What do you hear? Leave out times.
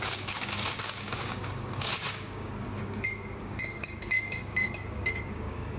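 A teaspoon clinking against a glass as tea is stirred.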